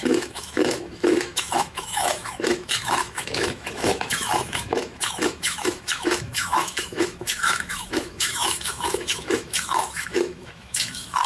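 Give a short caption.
Hard ice cubes dusted with matcha powder being bitten and chewed close to the microphone.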